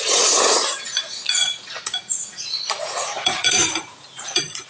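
A mouthful of noodles slurped for nearly a second, then metal fork and spoon clinking and scraping against a glass bowl of soup, with the loudest clinks about two-thirds of the way through.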